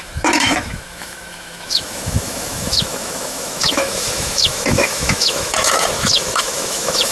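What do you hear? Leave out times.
Scattered clinks and knocks of an aluminium cooking pot and utensils being handled.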